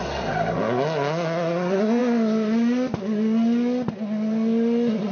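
A Hyundai i20 Coupe WRC rally car's turbocharged 1.6-litre four-cylinder engine drops in pitch as the car slows for a tight turn, then pulls away under hard acceleration with its note rising. Two sharp cracks sound at the upshifts, about three and four seconds in.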